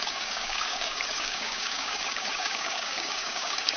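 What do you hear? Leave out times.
Water trickling steadily down the ribbed front panel of a small tabletop waterfall fountain into its pebble-filled basin.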